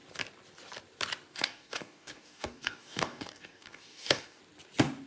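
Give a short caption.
A deck of oracle cards being shuffled by hand.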